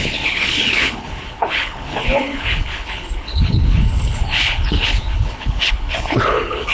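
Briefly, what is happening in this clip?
Saddleback pigs grunting: a run of short, irregular grunts, with faint voices in the background.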